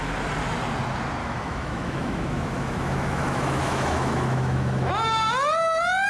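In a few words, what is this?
fire engine siren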